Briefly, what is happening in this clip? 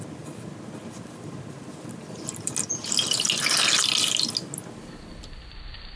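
A block of floral foam squeezed and crushed between fingers, crunching in four short bursts of crisp crackling with single small clicks between; the first and last bursts are the loudest.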